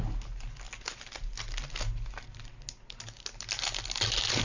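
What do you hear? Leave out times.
Trading-card pack wrappers being torn open and crinkled by hand, in several bursts.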